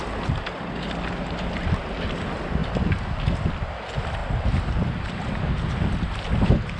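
Footsteps splashing through shallow, ankle-deep river water, in irregular steps, with wind buffeting the microphone.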